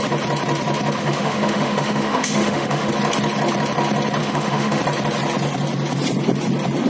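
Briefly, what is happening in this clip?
Royal Enfield Twinspark 350 single-cylinder engine idling steadily with a mechanical clatter. The host takes the noise for decompressor and tappet sound with a slight hum, pointing to poor or incompletely drained engine oil and an untuned carburettor.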